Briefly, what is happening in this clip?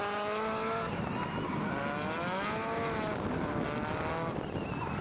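Drift car's engine revving hard, its pitch rising and falling over and over as the throttle is worked through the slides. Tyres squeal in spells several times throughout.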